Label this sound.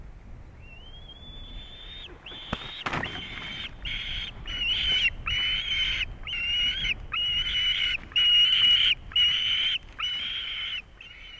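eagle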